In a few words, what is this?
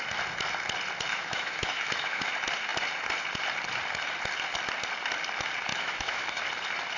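crowd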